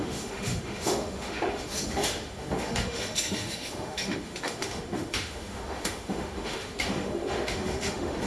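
Butchers' cleavers chopping goat meat on wooden log blocks: repeated, irregularly spaced sharp chops.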